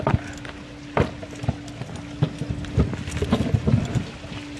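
Kick scooter rolling over flagstone paving, its wheels and deck knocking and clacking on the stone joints: two sharp knocks near the start and about a second in, then smaller scattered clacks, over a faint steady low hum.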